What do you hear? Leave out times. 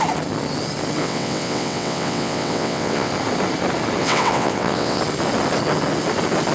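Ford Sierra RS Cosworth's turbocharged four-cylinder race engine under hard acceleration, heard from inside the stripped cabin as loud engine and road noise.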